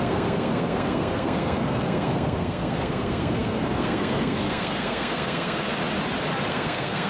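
Steady rushing noise of wind on the microphone and water from a moving tour boat; the hiss grows brighter about five seconds in.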